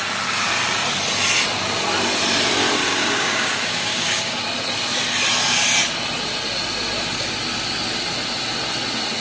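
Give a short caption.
Optical lens hand-edger motor running steadily with its grinding wheel spinning.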